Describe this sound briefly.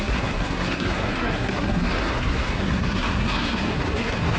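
Bicycle ridden over a snow-covered track: a steady rushing rumble of tyres in snow and air over the microphone, growing slightly louder.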